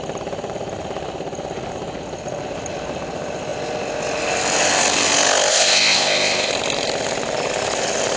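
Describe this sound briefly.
Small single-cylinder minibike engine running steadily at riding speed, with wind rush.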